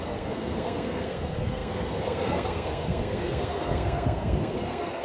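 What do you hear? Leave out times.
Kintetsu 9000 series and 5211 series electric train, coupled together, running into the station alongside the platform, its wheels clattering over the rail joints.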